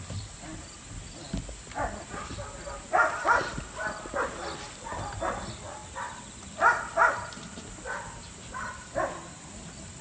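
Pyredoodle puppies yipping: about ten short, faint yips, irregularly spaced.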